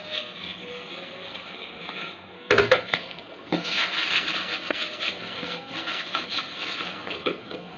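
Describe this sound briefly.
Dishes being washed by hand in a stainless steel sink: a glass lid and a pot scrubbed and handled, with small clinks.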